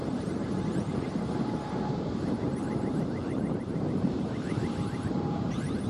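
Airbus A320neo airliner's jet engines running as it rolls along the runway: a steady, loud rumble with a faint thin whine that comes and goes.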